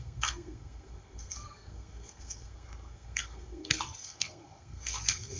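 Scattered light clicks and crinkles of thin plastic seedling trays and pots being handled while seedlings are lifted out with their soil, over a faint low rumble.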